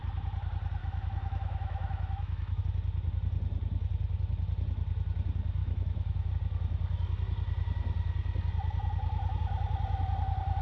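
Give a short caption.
ATV engines running: a steady low engine drone throughout.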